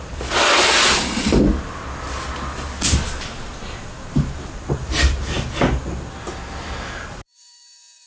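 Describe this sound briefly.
Clicks, knocks and light scrapes of aluminium extrusion rails and plastic clamping knobs being handled and fitted on a wooden board.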